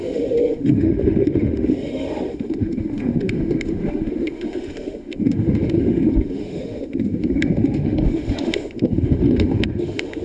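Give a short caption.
Muffled water movement heard from underwater in shallow surf.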